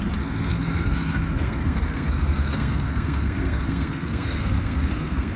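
Steady low rumble of wind buffeting the microphone outdoors.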